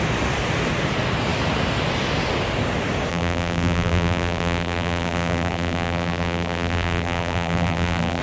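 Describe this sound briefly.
Steady rush of turbulent water in a dam boil, where water released through the dam's gates churns below the wall, with wind buffeting the microphone.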